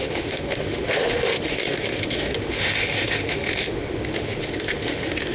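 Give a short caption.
Food packaging handled by hand: crinkling, tearing and small clicks and scrapes as a can and a packet are handled and opened.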